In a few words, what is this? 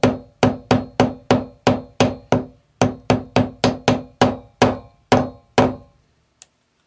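mallet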